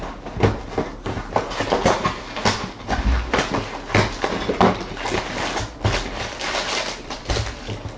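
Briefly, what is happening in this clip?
A cardboard hobby box of baseball card packs being opened and the foil-wrapped packs pulled out and stacked on a tabletop: irregular rustling, scraping and light knocks.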